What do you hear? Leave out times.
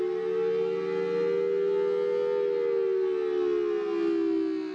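Federal Sign & Signal Thunderbolt 1003 siren, its two close tones sounding together as a chord.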